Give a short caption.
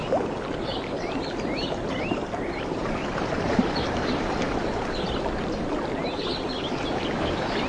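Outdoor evening ambience: a steady rushing noise with many short, high bird chirps and twitters scattered through it.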